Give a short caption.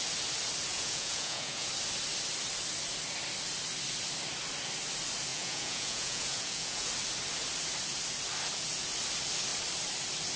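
Hotsy hot-water pressure washer spraying a high-pressure jet into outdoor carpet, a steady loud hiss with steam.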